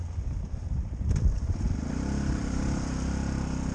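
Yamaha WR125 dirt bike's 125 cc single-cylinder four-stroke engine running as it rides a muddy track: uneven at first, then settling to a steady note about halfway through.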